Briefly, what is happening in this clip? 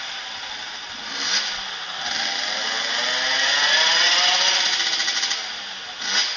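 Small engine revving up and down.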